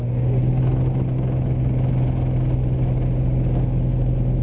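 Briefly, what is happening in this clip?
Small propeller plane's engine running steadily, a deep, even drone heard from inside the cabin.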